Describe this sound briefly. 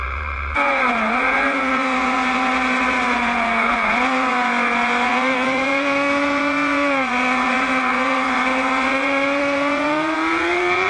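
Sport motorcycle engine heard from the bike itself.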